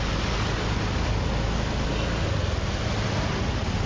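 Steady road traffic noise in a busy city street: a continuous low rumble of passing vehicles with no single event standing out.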